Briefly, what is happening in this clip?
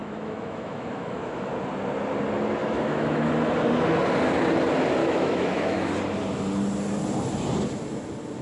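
NS Class 1700 electric locomotive hauling a train of Intercity coaches through a station.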